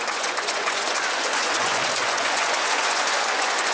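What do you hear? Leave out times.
Large theatre audience laughing and applauding.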